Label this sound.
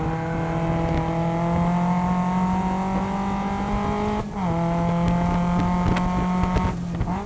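race car engine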